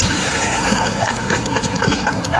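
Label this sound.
human voice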